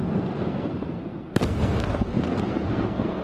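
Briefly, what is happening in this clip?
Multibreak aerial firework shells bursting.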